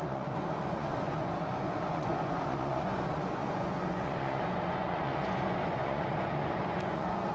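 A Jeep driving, its engine running at a steady pitch under road noise.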